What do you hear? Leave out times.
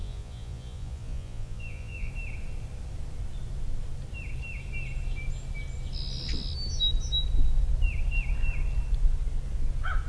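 Birds calling outdoors.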